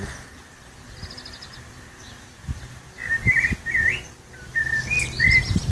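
Songbird singing: a short rapid high trill, then several warbling whistled phrases in the second half. A few low thuds come in near the end.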